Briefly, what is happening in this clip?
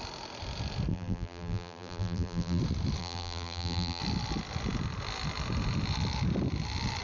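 Electric motor and gearbox of a micro-scale RC crawler whining as it crawls through snow, the pitch wavering with the throttle.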